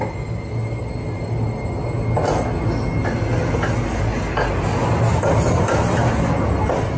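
Socket ratchet wrench clicking and grinding continuously as it runs down the outer mounting bolts of a washing machine's transmission base, with a few sharper metal clicks.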